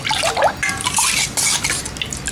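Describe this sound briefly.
Tamarind water with ground spice powder being stirred in a stainless steel pot, the liquid sloshing and splashing against the sides in about three swirling strokes, to mix out the lumps.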